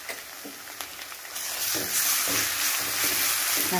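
Onions and freshly added ginger-garlic paste frying in oil in an aluminium kadai, with a few light taps of a spatula on the pan. About one and a half seconds in, the sizzle suddenly grows much louder as the mix is stirred with a wooden spatula.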